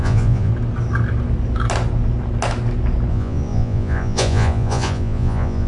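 A metal spoon clicking and scraping against a plastic takeaway container as rice is scooped out onto a plate: a few separate sharp clicks over a low steady hum.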